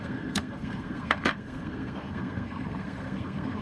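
A few sharp plastic clicks and knocks as a hard 3D-printed plastic case is handled and set down on a wooden table, over a steady faint hum.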